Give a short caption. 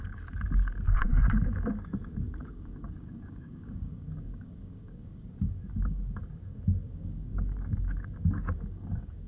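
A hooked sawfish thrashing at the surface beside a kayak.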